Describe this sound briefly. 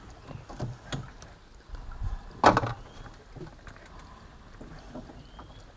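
Scattered knocks and clatter from a landing net and fishing tackle being handled inside a small boat.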